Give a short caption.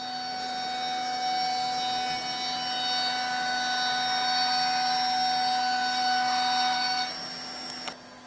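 Suzhou Baoma CNC engraving machine milling a metal shoe mould: a steady high spindle whine with cutting noise.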